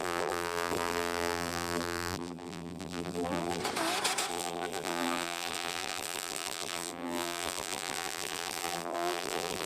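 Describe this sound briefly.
Drift cars' engines running at high revs over tyre screech.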